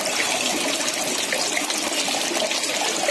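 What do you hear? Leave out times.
Water running and splashing steadily from supply pipes into trout hatchery tanks, a continuous rushing hiss.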